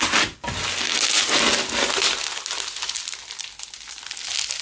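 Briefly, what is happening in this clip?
Floam, slime packed with tiny foam beads, being pressed, folded and stretched by hand, giving irregular bursts of crunchy crackling.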